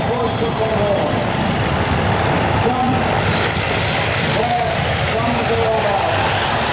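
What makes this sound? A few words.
airplane engine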